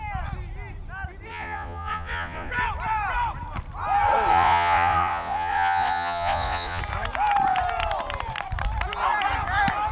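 Several excited voices shouting and cheering, getting louder and denser about three and a half seconds in.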